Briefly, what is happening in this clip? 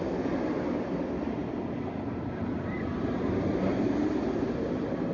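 Inverted steel roller coaster train running along its track: a loud, steady rumble of wheels on steel rails.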